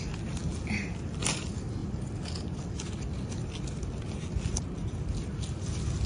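Dry fallen leaves crackling and rustling as a hand parts them and handles a clump of oyster mushrooms on a log, with scattered sharp crackles over a steady low rumble.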